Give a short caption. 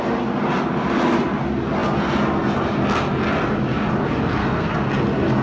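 Military airplane flying low overhead.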